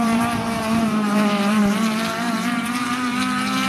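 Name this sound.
race car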